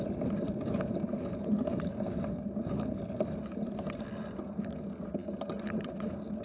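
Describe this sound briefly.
A cyclocross bike ridden over dirt and leaf-strewn trail, picked up on an action camera: a steady rumble of tyres and wind on the microphone, with frequent clicks and rattles from the bike over bumps.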